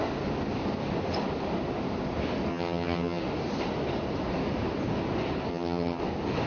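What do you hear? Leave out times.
R62A subway car running at speed through a tunnel: a steady, loud rumble of steel wheels on the rails, with occasional faint clicks from the track.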